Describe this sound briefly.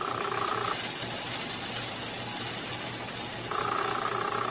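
Omelet sizzling faintly in the hot nonstick pan.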